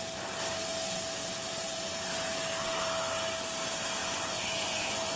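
Portable spot carpet cleaner's suction motor running steadily with a constant whine as its hose nozzle sucks water up from the carpet.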